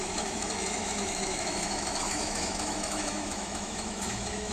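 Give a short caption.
WDS6 diesel shunting locomotive's ALCO-design diesel engine running steadily at low throttle with a strong, even hum, as the locomotive slowly approaches while shunting a single LHB coach.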